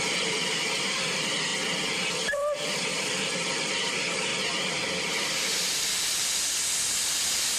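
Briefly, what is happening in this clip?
Steam hissing loudly and steadily from the cylinder drain cocks of unrebuilt Bulleid Battle of Britain class Pacific 34072 as it stands, with no exhaust beats.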